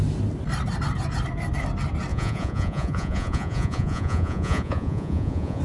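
Rapid back-and-forth strokes of a hand-held sharpening tool across the edge of a leaf-spring steel billhook blade, about five strokes a second, starting just under a second in and stopping near five seconds.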